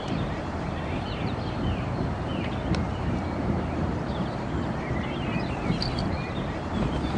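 Small birds chirping many times, short calls scattered throughout, over a steady low background rumble.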